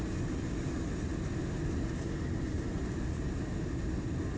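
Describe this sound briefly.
Steady cabin roar of a four-engine Boeing 747-400 on short final approach: engine and airflow noise heard from inside at a window seat.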